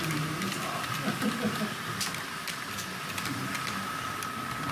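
Small electric motor of a 00 gauge model train whining steadily as the unit runs along the layout, louder from about three and a half seconds in, with scattered light clicks and crowd murmur behind it.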